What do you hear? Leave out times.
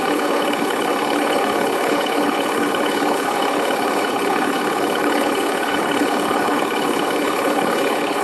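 Steady whir and rapid clatter of a home-movie film projector running.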